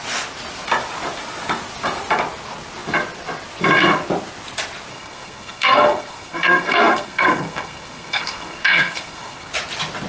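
Loose wooden banister spindles knocking and clattering against the stair rail and tread as a Scottish Terrier pushes them aside. There are several sharp, briefly ringing knocks, the loudest about five and a half and eight and a half seconds in, with small clicks and ticks between them.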